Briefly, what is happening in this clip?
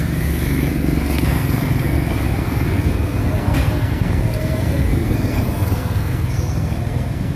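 Steady low rumble of motor vehicles running.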